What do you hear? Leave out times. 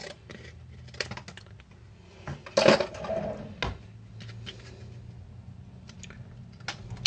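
Scissors snipping through a plastic-and-cardboard microSD card retail pack, a scattered series of sharp snips and crackles.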